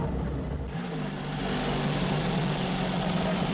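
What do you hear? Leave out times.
Horse whinnying loudly.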